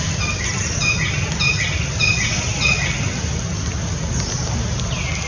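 Birds calling in the trees: one bird repeats a short pitched note four times, about twice a second, in the middle, with a few falling whistled calls around it. Under the calls run a steady high hiss and a low rumble.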